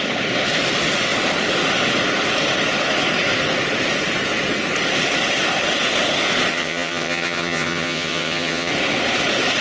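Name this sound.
waves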